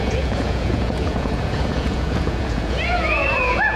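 Arena murmur with the soft hoofbeats of a loping horse on dirt. From about three seconds in, several spectators whistle, rising and falling, as the reining horse comes to its stop.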